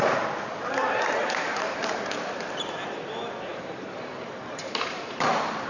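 A skateboard smacking down hard on the smooth floor just after the start, then a second sharp board smack about five seconds later, over crowd chatter and scattered shouts from spectators.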